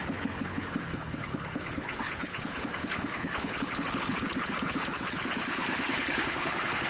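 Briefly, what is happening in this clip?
Kubota single-cylinder diesel stationary engine, fitted in a pickup truck's engine bay, running steadily with an even, rapid chug of firing strokes.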